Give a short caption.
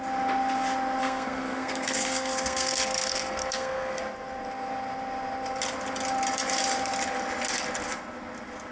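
MIG welder tack-welding steel square tubing.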